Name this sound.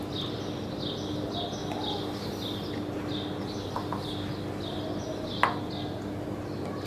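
animal chirping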